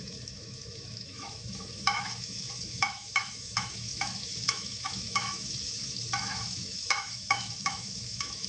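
Garlic paste and chopped green chillies sizzling in hot oil in a metal frying pan while a perforated spatula stirs them, scraping and tapping against the pan. The taps start about one and a half seconds in and come irregularly, one or two a second, over a steady sizzle. The garlic is being fried until brown to take away its raw taste.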